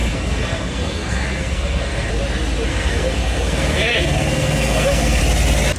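Street noise dominated by a low vehicle rumble that grows louder toward the end, with background voices, a short bump just after the start and a brief high-pitched chirp about three and a half seconds in.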